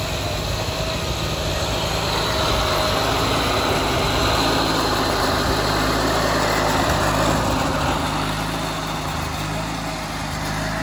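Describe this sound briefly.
Case 446 garden tractor's engine running steadily at a constant speed while driving its front-mounted snowblower.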